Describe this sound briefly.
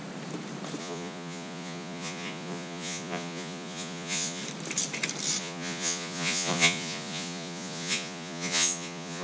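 Small metal clinks, clicks and taps of hand tools and fittings being handled while working on a stern drive's trim ram mounting, coming irregularly.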